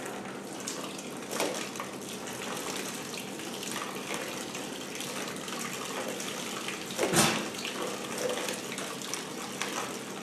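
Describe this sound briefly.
Dirty flushing petrol pouring in a steady stream into a plastic tub and splashing on its surface, with a few knocks.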